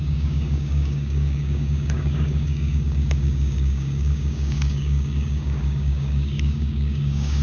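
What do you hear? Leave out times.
A low, steady rumble that pulses slightly, with a few faint clicks.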